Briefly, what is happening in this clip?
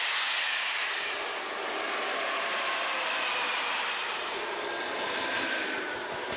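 Electric-hauled passenger trains passing close by at speed.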